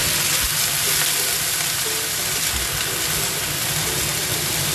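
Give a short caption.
Chopped garlic sizzling in oil in a nonstick frying pan, stirred with a wooden spatula.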